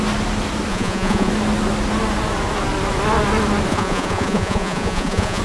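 Buckfast honeybees buzzing at the hive entrance. About one and a half seconds in, a bee flies close by and its buzz wavers in pitch, loudest near the middle, then fades.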